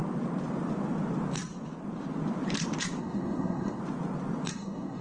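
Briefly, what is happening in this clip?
Spring-action airsoft pistol, a G17 replica, being fired.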